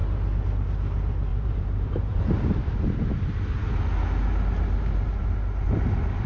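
Wooden fishing boat's engine running steadily as the boat moves, a low hum, with wind buffeting the microphone.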